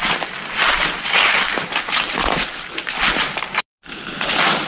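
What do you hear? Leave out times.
Footsteps crunching through thick dry leaf litter.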